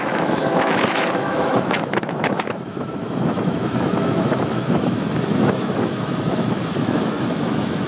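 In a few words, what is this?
car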